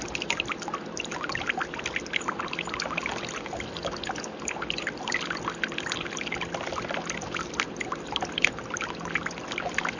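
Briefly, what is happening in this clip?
Water steadily trickling and splashing in a garden birdbath fountain, with a chickadee splashing as it bathes, flicking water with its wings.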